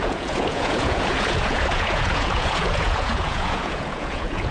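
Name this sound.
wind and water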